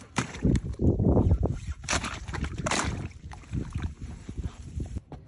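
A rubber boot stomping on a frozen puddle, cracking and crunching its thin skin of ice. There are several sharp cracks, with duller stomps and crunching between them.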